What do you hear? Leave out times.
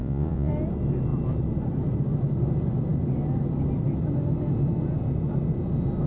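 Airliner cabin noise in flight: a steady low drone of engines and airflow, with a few thin, steady whines above it.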